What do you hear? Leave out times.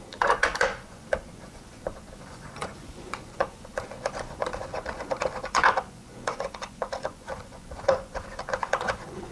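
Gtech AirRam cordless vacuum's plastic casing being handled and reassembled by hand: irregular clicks, knocks and rattles of plastic parts and screws on the workbench.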